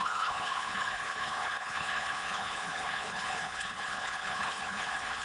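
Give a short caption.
Toilet tank refilling: water rushes in through the float-ball fill valve and splashes into the tank with a steady hiss that starts suddenly.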